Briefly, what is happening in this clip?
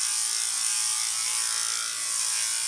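Electric dog-grooming clipper fitted with an attachment comb, running steadily as it is pushed through a Shih Tzu's coat: a constant hum with a high, buzzing whine.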